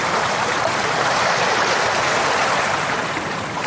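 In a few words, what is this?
ocean waves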